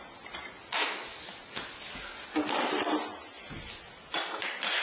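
Wooden toy train track pieces and track supports being handled and set down: a sharp knock about a second in, a short cluster of clacks a few seconds in, and two more knocks near the end.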